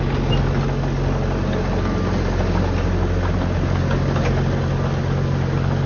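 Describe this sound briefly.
Mitsubishi BD2 small crawler dozer's diesel engine running steadily under load, with brush and dry grass crackling under the blade and tracks and scattered sharp snaps.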